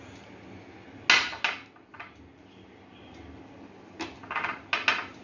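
Small drinking glass knocking and clinking on a glass tabletop. There is a sharp knock about a second in, a couple of lighter ones after it, and a quick cluster of clinks near the end.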